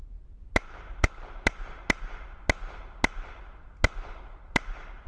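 Hi-Point JHP .45 ACP semi-automatic pistol fired nine times in steady succession, about two shots a second, starting about a second in, each shot loud and sharp with a short echo.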